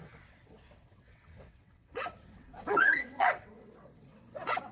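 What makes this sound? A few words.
dog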